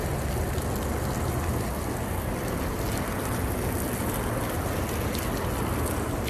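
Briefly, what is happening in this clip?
Water sprinkling from a watering can's rose onto leafy plants and mulch, a steady splashing, with a low steady hum underneath.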